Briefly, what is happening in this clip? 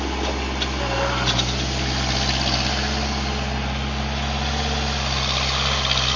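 Heavy vehicle engine running at a steady speed.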